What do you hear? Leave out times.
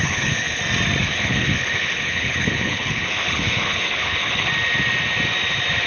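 Electric diamond core drill motor running at speed, a steady high whine as the water-fed core bit cuts into concrete.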